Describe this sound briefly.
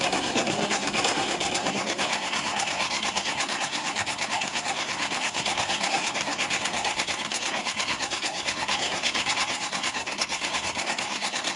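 Small single-cylinder diesel engine running steadily at a fast, even chug.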